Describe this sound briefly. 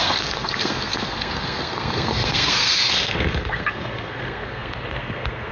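Water splashing and sloshing as a wild brown trout is handled in a landing net and released by hand into shallow creek water.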